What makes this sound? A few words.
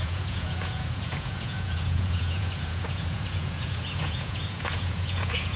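insects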